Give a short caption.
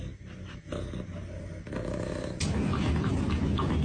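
A cat purring in a low rumble.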